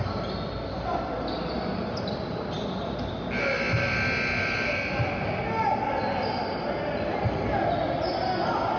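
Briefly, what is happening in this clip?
Sounds of a basketball game in a large gym: a ball bouncing on the hardwood floor now and then, with players' shouts and chatter, all echoing in the hall.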